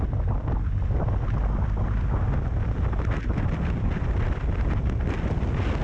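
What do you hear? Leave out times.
Heavy, steady wind rush on the microphone of a camera mounted on a moving motorcycle, with the bike's engine and road rumble underneath.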